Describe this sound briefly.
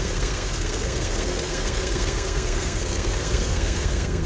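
Steady road and engine rumble heard from inside a moving car driving in rain, with rain hissing on the car.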